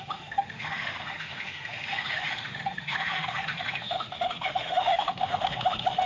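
Battery-powered toy electric kettle running after its button is pressed, giving a steady bubbling, boiling-water sound made of rapid little pops and crackles: the toy's pretend heating cycle.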